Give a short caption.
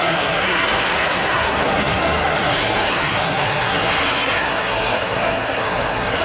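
Airbus A320-214's CFM56 turbofan engines running at taxi power as the airliner rolls along the taxiway: a steady jet rush with a faint whine.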